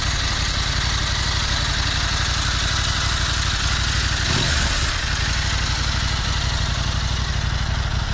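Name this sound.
motorcycle engine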